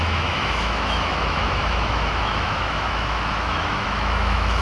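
Steady outdoor vehicle and road noise with a low rumble that swells near the start and again near the end.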